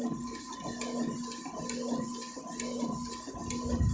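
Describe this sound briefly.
Canon G-series ink-tank inkjet printer printing a sheet of glossy photo sticker paper: the print-head carriage shuttles back and forth in a steady, repeating rhythm of short passes as the sheet advances.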